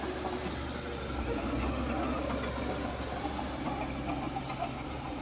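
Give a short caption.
Heavy diesel construction machine running, its engine rumble swelling and easing, with scattered metallic clanks and rattles.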